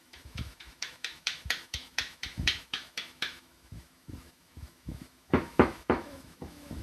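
Rubber spatula working batter against a stainless steel mixing bowl in quick scraping strokes, about five a second. Then three louder knocks on the bowl, after which it rings briefly.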